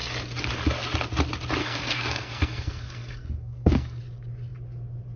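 A hand rummaging through crinkle-cut shredded paper filler in a cardboard box: a dense crinkling rustle for about three seconds, then one sharp knock about three and a half seconds in. A steady low hum sits underneath.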